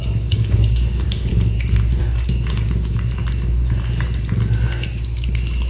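A cat eating wet food from a bowl: soft wet chewing and licking, many small clicks, over a steady low hum.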